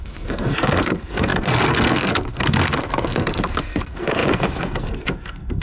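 Anchor warp and chain hauled hand over hand out of the sea over the side of a kayak: water splashing and dripping off the line, with irregular clinks and clanks of the metal chain links.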